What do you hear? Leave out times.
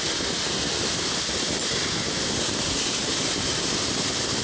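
Skis running over snow.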